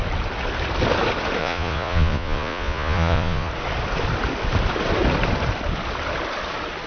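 Sea waves washing and surging against rocks, swelling and easing a few times, with wind buffeting the microphone.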